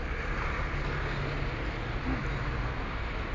Renmin Road, Shanghai - street sound
Walk from the subway station near the old community near, Traffic Sound, Binaural recording, Zoom H6+ Soundman OKM II